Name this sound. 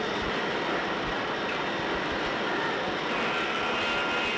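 factory machinery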